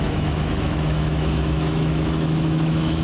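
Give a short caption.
Road traffic on a wide multi-lane avenue heard from above: a steady wash of engines and tyres, with the low drone of heavy diesel vehicles passing beneath.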